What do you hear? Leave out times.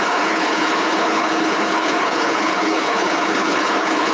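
Steady hum inside a CTA 3200-series rail car: an even machinery noise with a few steady whining tones, holding at one level.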